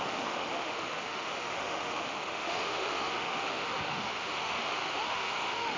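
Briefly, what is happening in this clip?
Small waves washing onto a sandy beach: a steady rushing surf noise.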